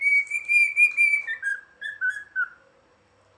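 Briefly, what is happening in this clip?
Cockatiel whistling a tune: a run of clear whistled notes that climb and hold.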